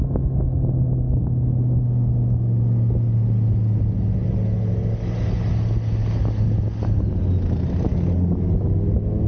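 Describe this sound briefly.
Motorcycle engine running under way, with wind rushing over the microphone.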